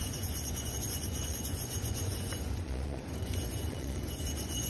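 Spinning reel being cranked to bring in a hooked trout: a fine, high-pitched whir and ticking from the reel's gears that drops out briefly a few times as the turning pauses, over a low rumble.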